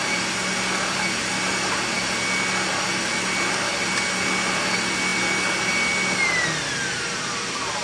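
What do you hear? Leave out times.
Spindle sander motor running with a steady whine.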